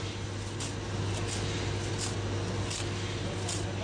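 A Yellow Jacket fin comb scraping in short, irregular strokes, about two a second, across a chiller condenser coil's fins to straighten the bent ones, over a steady low hum.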